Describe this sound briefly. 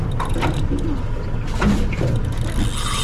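Water lapping and splashing against the hull of a small boat, irregular, over a steady low rumble.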